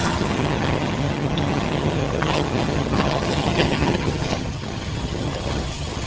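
Snowmobile riding: the Polaris Khaos Slash 9R's two-stroke engine runs under a steady rush of wind on the microphone, with a few sharp taps along the way.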